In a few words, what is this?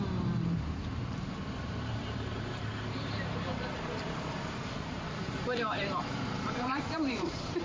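car engine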